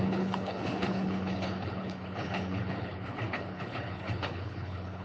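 285 series Sunrise Express sleeper electric train running away along the line: wheels click over the rail joints over a steady low hum, slowly growing fainter as it recedes.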